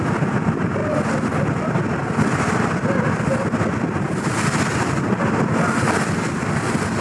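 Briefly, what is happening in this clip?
Wind buffeting the microphone on the deck of a moving car ferry, over a steady low rumble from the ferry and sea water washing past.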